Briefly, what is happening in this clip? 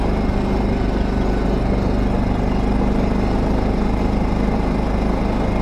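ATV engine running steadily under way on a dirt track, heard from a camera mounted on the quad.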